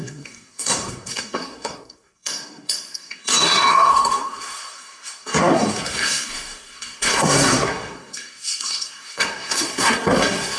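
Unpacking a Bluerock core drill rig: cardboard and styrofoam packing scraping and knocking. A squeak of styrofoam rubbing about three seconds in. Two heavy thuds around the middle as the steel drill stand and box are moved on the concrete floor.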